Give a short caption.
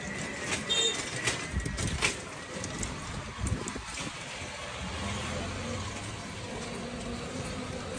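Street sounds heard from a moving rickshaw in a narrow town lane: steady vehicle noise with a few sharp knocks and rattles, and voices in the background.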